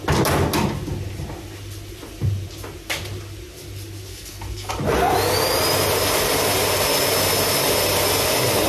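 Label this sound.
vacuum cleaner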